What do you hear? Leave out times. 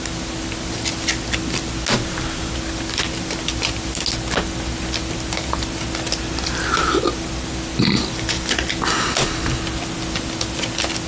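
Trading cards being handled and sorted on a desk: scattered, irregular light clicks and taps of stiff cardboard cards against each other and the table, over a faint steady hum.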